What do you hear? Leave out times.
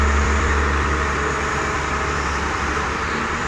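Diesel engine of a Hitachi wheeled excavator running steadily with a deep, even drone while it works its boom and bucket.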